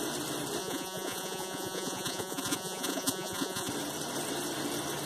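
Bathroom sink faucet running steadily, water pouring into the basin.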